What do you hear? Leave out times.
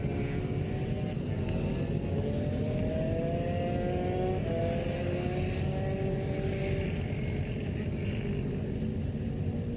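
Sport-bike engines idling at a standstill, their pitch drifting slightly as the throttles are blipped, with heavy wind rumble on the camera microphone.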